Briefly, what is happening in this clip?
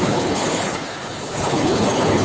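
Sea surf breaking and washing up a sandy beach. It comes in two swells.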